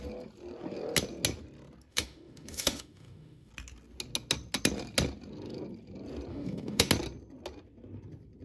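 Two Beyblade Burst spinning tops whirring in a plastic stadium, with sharp clicks at irregular intervals as they strike each other and the stadium wall, and a quick cluster of clicks a few seconds in.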